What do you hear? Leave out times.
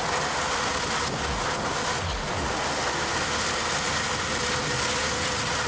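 Hydroseeding machine's engine and slurry pump running with a steady drone and hiss while the green slurry sprays from the hose.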